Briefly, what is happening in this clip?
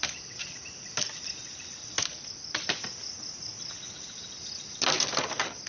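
Dry bamboo stems and brush cracking and snapping as they are pulled and broken.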